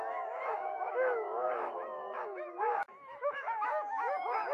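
A chorus of harnessed sled dogs howling and yipping together, many voices overlapping in wavering, gliding calls, with a brief break about three seconds in.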